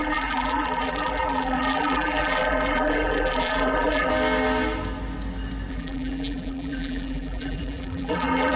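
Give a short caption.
Diesel locomotive air horn sounding the grade-crossing signal: two long blasts, a short one, and a final long blast, the warning for a train approaching a road crossing. A steady low diesel engine rumble runs underneath.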